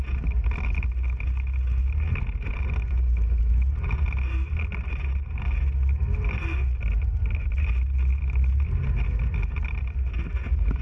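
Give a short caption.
ATV engine running under way, heard from on the quad itself: a steady low rumble with the engine pitch rising and falling as the throttle changes.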